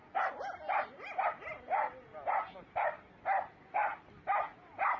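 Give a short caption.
Border terrier on a lead whining with wavering, high cries.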